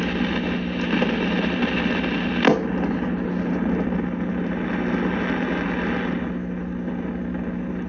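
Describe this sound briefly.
1937 Zenith 6D219 tube radio's speaker putting out static hiss over a steady low hum as the dial is tuned between stations.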